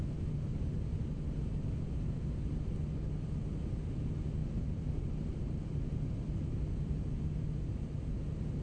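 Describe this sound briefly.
Honda CB1000 motorcycle's inline-four engine running at a steady cruise, one even drone with no change in revs, under a constant rush of wind on the microphone.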